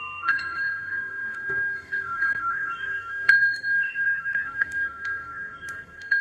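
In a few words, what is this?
wind chimes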